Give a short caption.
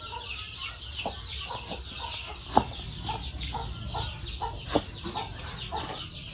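Chickens clucking.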